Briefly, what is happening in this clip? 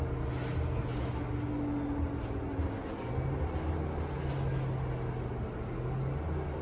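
Onboard a NovaBus LFS CNG city bus: its Cummins ISL-G 8.9 L six-cylinder natural-gas engine runs with a steady hum.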